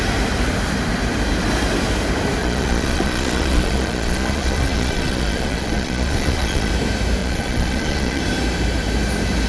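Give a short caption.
Canadian Pacific freight train of covered hopper cars rolling past on a curve: a steady rumble of wheels on rail.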